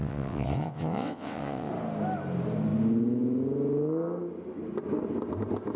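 A Chevrolet Corvette convertible's V8 rumbling low, then revving up sharply as it pulls away. Then a Ford Mustang accelerating hard, its engine pitch climbing for a couple of seconds before it lets off and runs on at a steady rumble.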